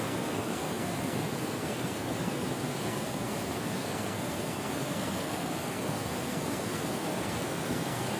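Steady rush of white water cascading over boulders below a waterfall, an even, unbroken noise.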